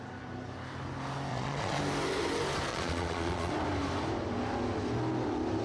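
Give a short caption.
Speedway saloon race cars lapping a dirt oval, their engines running loud and revving up and down as they go through the turns and pass by, with two short dips in level.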